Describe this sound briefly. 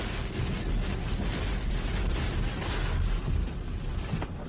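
Hurricane-force wind and wind-driven rain in a hurricane's eyewall, a loud continuous rushing noise.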